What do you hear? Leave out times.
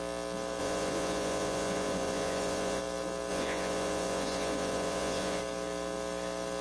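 Steady electrical mains hum in the sound system, buzzy with many overtones and unchanging throughout.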